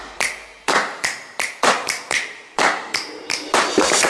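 Intro sound of sharp percussive hits like hand claps or snaps, about three a second in a slightly uneven rhythm, each dying away with a short echo.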